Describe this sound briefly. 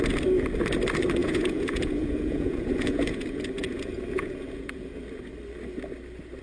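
Mountain bike descending a rough, bumpy dirt trail: steady rumble of the tyres over the ground, with many sharp clicks and rattles from the bike shaking over the bumps.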